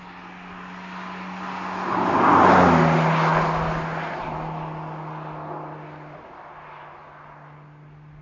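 Porsche 718 Cayman GT4 RS's naturally aspirated 4.0-litre flat-six driving past: the engine note swells to a peak about two and a half seconds in, drops in pitch as the car passes, then fades away.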